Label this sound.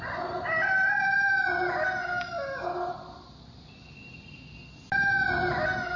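rooster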